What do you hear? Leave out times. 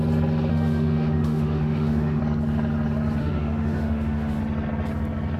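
An unseen engine hums steadily, with a set of tones that slowly fall in pitch as it gradually fades away.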